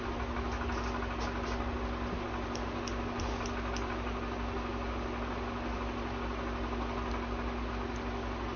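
Electric room fan running with a steady hum and airy noise. A few faint light clicks in the first four seconds or so.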